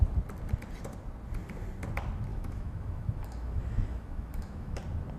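Computer keyboard typing: faint, irregular key clicks as a short phrase is typed.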